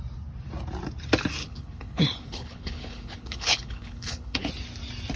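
Scuffs and knocks of someone getting up from under a pickup and walking on concrete while handling the phone, over a steady low rumble; one short falling squeak-like sound about two seconds in.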